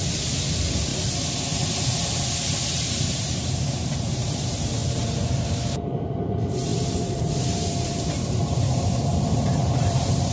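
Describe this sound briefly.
Hand-pump pressure sprayer misting liquid onto a chicken in a pellet grill.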